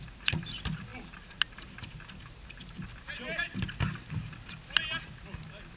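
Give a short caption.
Footballers' distant shouts and calls across the pitch, with a few sharp knocks of the ball being struck, over a steady low wind rumble on the action-camera microphone.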